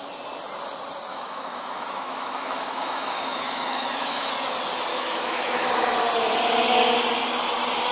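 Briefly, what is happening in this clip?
A Cheerson CX-20 quadcopter's motors and propellers buzzing in flight, with a pitch that wavers up and down.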